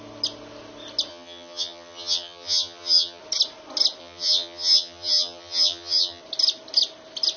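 A baby cockatiel chick giving short, high begging chirps. They come sparsely at first, then settle into a steady run of about two to three a second.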